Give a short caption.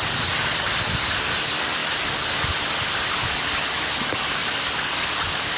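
Steady outdoor background hiss with an even, high band, broken by a few faint ticks.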